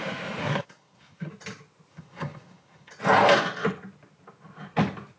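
Plywood drawer being slid along metal ball-bearing drawer slides: a rolling slide under a second long at the start and another, louder, past the middle, with small knocks between, then a sharp click near the end as the slide's lock catches.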